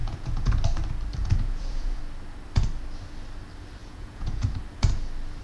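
Typing on a computer keyboard: a quick run of keystrokes, a single harder key press about two and a half seconds in, then a few more keys and a second harder press near the end. The harder presses are the Enter key submitting a terminal command and then a password.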